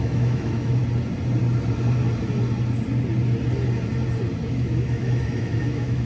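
Double-deck electric suburban train running past close by along the platform: a steady low hum with the rumble and rush of wheels on the track.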